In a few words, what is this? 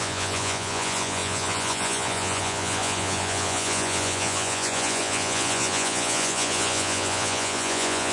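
combine harvester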